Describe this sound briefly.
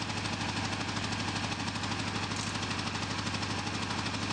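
Gravely garden tractor's engine running steadily at an even speed.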